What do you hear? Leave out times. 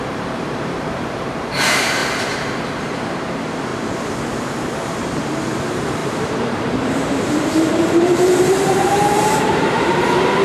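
Seibu 2000-series electric commuter train pulling away and accelerating past.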